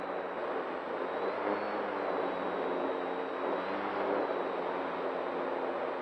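Electric motor and propeller of a radio-controlled model seaplane running steadily in flight, heard from a camera mounted on the plane, with rushing wind over a steady whine.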